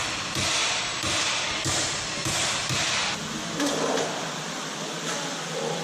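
Hammer blows knocking the steering stem out of a Honda Winner 150's steering head so the worn steering-head bearings can be replaced: five sharp metallic knocks about every 0.6 s that stop about three seconds in. A lighter clatter of parts follows.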